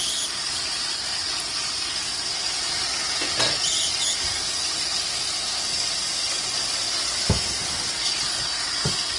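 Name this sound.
water tap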